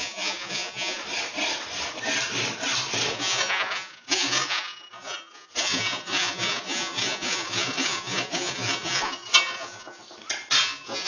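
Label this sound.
hand saw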